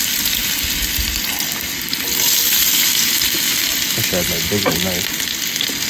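Food frying in lard in a pan, a steady sizzle that gets louder about two seconds in.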